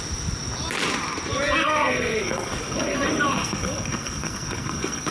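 Crickets chirping steadily on a high tone, with a single sharp crack about half a second in as the pitch arrives. Players' shouts and calls follow, getting louder near the end.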